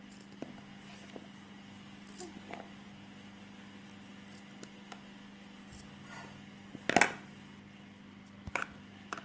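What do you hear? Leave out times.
Kitchen knife cutting pieces off an unripe mango into a plastic bowl: scattered faint clicks and scrapes of the blade.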